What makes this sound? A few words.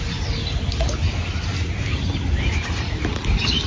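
outdoor ambience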